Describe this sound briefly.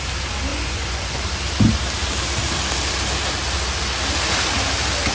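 Yakisoba noodles with cabbage and meat sizzling on a hot iron teppan griddle as sauce is squeezed over them and metal spatulas scrape and turn them.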